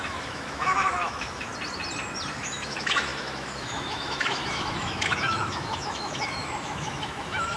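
A colony of egrets calling, many birds at once: a constant chatter of high chirps, with louder short calls standing out about a second in, around three seconds and around five seconds in.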